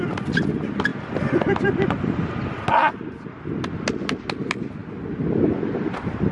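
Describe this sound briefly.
Wind rumbling on the microphone during an outdoor basketball game.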